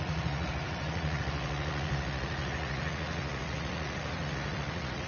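Sugarcane crushing mill of a small gur (jaggery) plant running: a steady, fairly loud machine hum with a fast low throb.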